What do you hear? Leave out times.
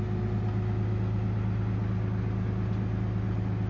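Dump truck's diesel engine running steadily with a deep rumble.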